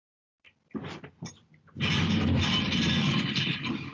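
Rustling handling noise on a headset microphone as a person moves about and picks up a book: a few small knocks, then a loud rustle lasting about two seconds in the second half.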